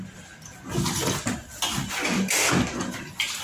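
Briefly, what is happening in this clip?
Eating sounds.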